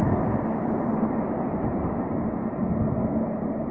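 Taipei Metro C301 train running away down the tunnel, its steady running noise slowly fading.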